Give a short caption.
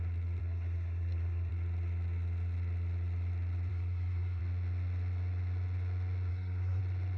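Motorcycle engine running steadily while the bike cruises along a road, with a strong low rumble.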